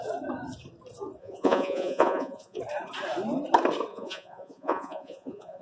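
A handball rally: the rubber ball is slapped by hand and smacks against the concrete frontón wall and floor, several sharp hits about a second or two apart. Players' voices call out between the hits.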